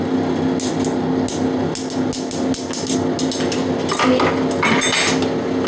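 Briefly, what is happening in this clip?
Metal spoon scraping and tapping in a wire-mesh sieve as icing sugar is sifted, in quick clusters.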